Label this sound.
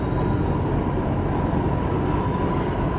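boat engine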